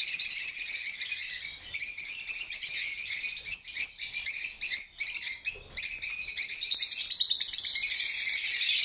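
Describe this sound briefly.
A flock of peach-faced lovebirds chattering, many shrill chirps overlapping without pause.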